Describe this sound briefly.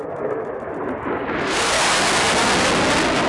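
F-16 fighter jets passing low.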